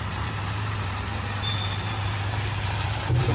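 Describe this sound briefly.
Beef and broccoli stir-frying in a frying pan: sizzling.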